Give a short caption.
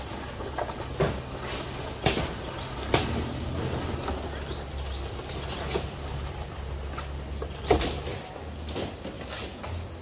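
A faint, steady high-pitched insect trill that comes and goes, with scattered knocks and rustles.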